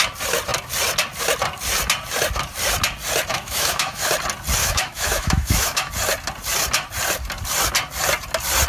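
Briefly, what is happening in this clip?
Hand-cranked chaff cutter with a large flywheel chopping green fodder: a fast, even rhythm of sharp chopping strokes as the blades slice through the bundles.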